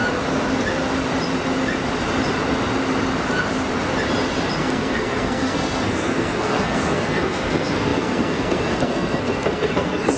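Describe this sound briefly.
Amtrak Silver Meteor passenger cars rolling past at the platform: steady wheel-on-rail running noise from the coaches' trucks as the train goes by.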